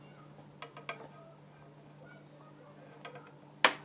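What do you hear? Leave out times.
A few sharp clicks and taps over a steady low hum.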